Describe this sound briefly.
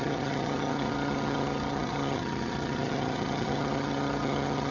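Firman 1050 portable generator's small 80 cc gasoline engine running at a steady speed, with no change in pitch or level.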